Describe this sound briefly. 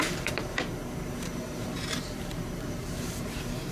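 Paper owner's manual being handled and its pages turned: a few light clicks.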